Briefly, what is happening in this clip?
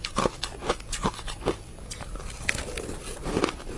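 Close-miked crunching and chewing of frozen ice coated in matcha powder: a dense, steady run of crisp, crackly crunches as mouthfuls of ice are bitten and ground between the teeth.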